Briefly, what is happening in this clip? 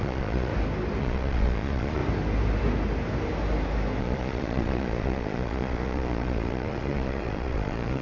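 Freight train of autorack cars rolling past close by, a steady low rumble of steel wheels on the rails.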